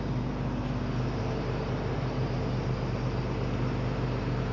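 Caterpillar 320D excavator's C6.4 six-cylinder diesel engine idling, a steady, even hum with no change in speed.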